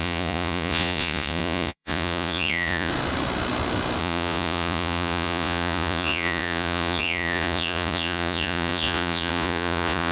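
Small songbirds calling at a backyard feeder station over a low, steady background hum: a few separate down-slurred chirps, then a quick run of about five short notes. Two sharp clicks about a second in are the loudest sounds.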